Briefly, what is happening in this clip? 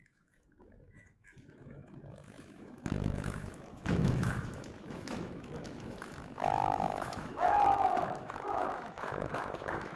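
Indistinct voices in a large, echoing sports hall, with scattered thuds and taps.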